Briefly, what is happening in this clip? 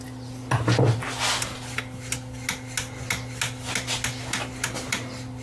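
Two short hisses of DeoxIT contact-cleaner spray squirted into an amplifier's volume control.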